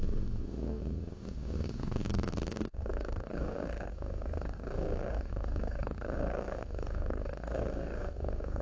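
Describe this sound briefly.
Domestic cats purring close up.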